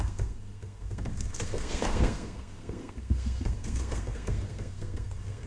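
Typing on a computer keyboard: a run of irregular keystrokes and key clicks, with a louder cluster about two seconds in.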